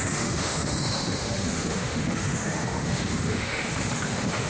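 Radio-controlled 410 sprint cars racing around a small dirt oval, their motors giving a high whine that rises and falls in pitch as they pass, over a steady low rumble.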